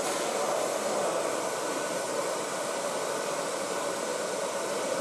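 TIG welding arc on stainless steel at about 60 amps, a steady, even hiss.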